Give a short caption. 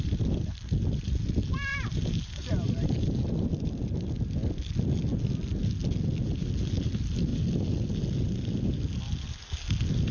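Garden hose spray nozzle hissing and splashing water onto muddy cassava roots and concrete, washing the mud off. Heavy, gusting wind rumbles on the microphone throughout.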